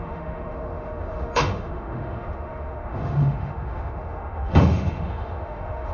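Two loud, ringing sheet-metal bangs about three seconds apart, with a duller thump between them, as the stripped 1968 Dodge Charger body shell is pushed against the stock car chassis and roll cage it is being test-fitted over. Under them a skid steer engine idles steadily.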